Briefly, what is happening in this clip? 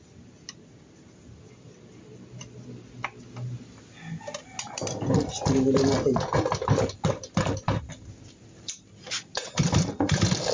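Kawasaki TD40 two-stroke brush cutter engine being started: a few sharp tool clicks.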